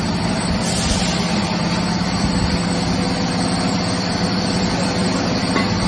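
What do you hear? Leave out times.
CNC pipe and sheet cutting machine running.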